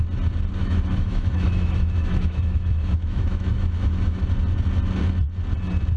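Mercury Verado outboard motor running steadily at speed, heard up close, with rushing water and wind over a steady low engine hum.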